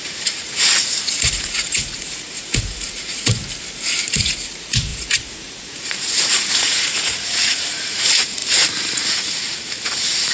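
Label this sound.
logs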